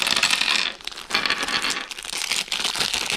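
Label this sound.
plastic bag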